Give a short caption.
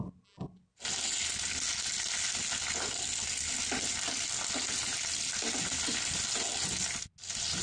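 Cashews and raisins sizzling as they fry in hot ghee in a small tempering pan, stirred with a spoon.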